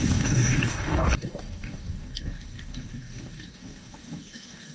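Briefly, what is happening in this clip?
Scuba diver breathing through a regulator underwater, heard muffled through the camera's housing.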